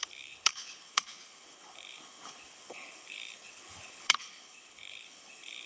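Ball-peen hammer striking a metal wad cutter down through green bark on a wooden stump to punch out a wad: three sharp hits in the first second and a half, then one more about four seconds in.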